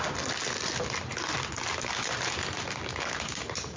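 Wrapping material crinkling and rustling as it is handled, with many small irregular ticks.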